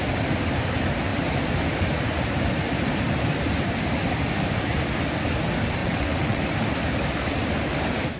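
A shallow stream running over stones: a steady rush of flowing water that fades out near the end.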